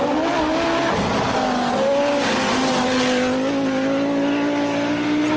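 Group B rally car's engine running hard along a rally stage, its note mostly steady with small rises and dips in pitch.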